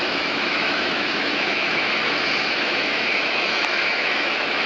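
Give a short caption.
Boeing 737-800's twin CFM56-7B turbofan engines running at taxi power: a steady jet rumble and hiss.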